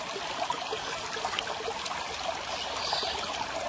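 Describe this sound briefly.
A stream trickling steadily, with a few short high chirps now and then.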